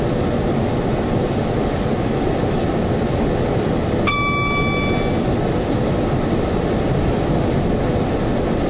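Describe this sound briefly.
Class 171 Turbostar diesel multiple unit running along the line, heard from the cab: a steady, loud rumble of underfloor diesel engine and running gear.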